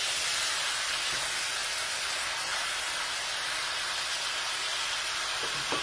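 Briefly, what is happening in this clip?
Onion, garlic, tomato and chicken pieces sizzling in a hot stainless wok, stirred with a spatula that knocks against the pan now and then.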